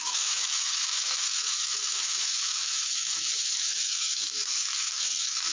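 Chopped onions hitting hot oil with cumin seeds in a kadai, starting suddenly as they are tipped in, then sizzling with a steady hiss as they begin to fry.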